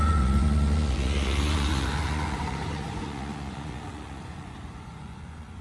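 Two coupled GWR Class 158 diesel multiple units pulling away from the platform: a loud diesel rumble and wheel-on-rail rush, strongest about a second in, then fading steadily as the train recedes.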